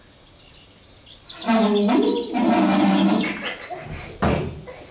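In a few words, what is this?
watering can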